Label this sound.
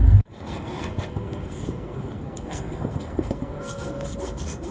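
marker pen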